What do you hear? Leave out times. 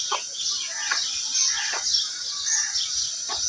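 Chickens calling: a dense, continuous run of short, high-pitched chirps, with lower clucking calls mixed in.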